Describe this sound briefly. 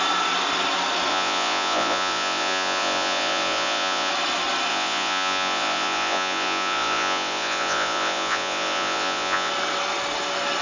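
iRobot Roomba robot vacuum running, its motor and brushes giving a steady whirring hum with a few held tones.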